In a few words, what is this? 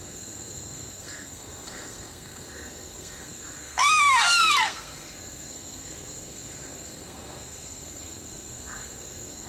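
crane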